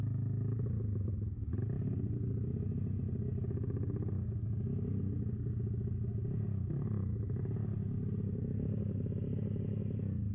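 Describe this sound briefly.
Motorcycle engine running hard at speed, its pitch rising and falling several times as the throttle and gears change.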